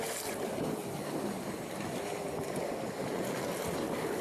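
Wind on the microphone and water rushing along the hull of a small sailboat under sail, with its motor off, with a brief louder rush just after the start.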